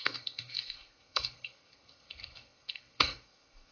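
Typing on a computer keyboard: a quick run of keystrokes at the start, then scattered single taps with a few heavier strokes, the loudest about three seconds in.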